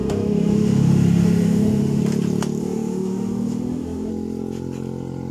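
A motor vehicle passing on the road: its engine grows louder for about a second and a half, then fades as its pitch slides down. A few light clicks are heard along with it.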